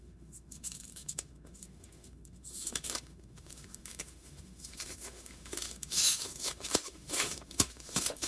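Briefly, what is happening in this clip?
Clear plastic shrink-wrap being torn and crinkled off a cardboard box.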